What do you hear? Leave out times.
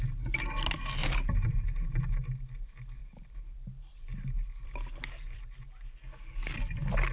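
Pushing through thick brush on foot: branches and palmetto fronds scraping and rustling against a body-worn camera, with footsteps in dry leaf litter and a low rumble of camera handling.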